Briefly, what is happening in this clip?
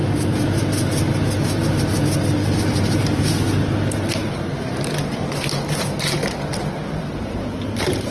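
Pot of pipis (surf clams) with a little broth heating on the stove, a light crackling over a steady low hum.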